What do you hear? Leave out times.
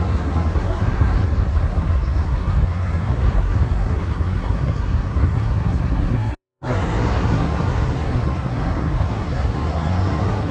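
Steady low rumble of street traffic.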